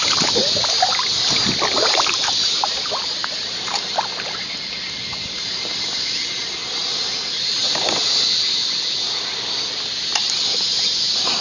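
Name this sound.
paddle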